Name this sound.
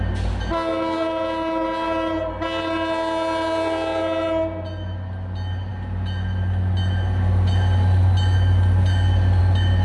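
train horn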